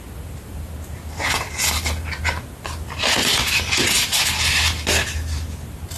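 Scissors snipping through a thin sheet of EVA foam: a run of short, crisp cuts over a faint low hum. The sound cuts off abruptly near the end.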